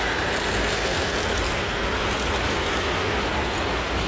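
Steady outdoor background noise: a low rumble under a faint hiss, with no engine running.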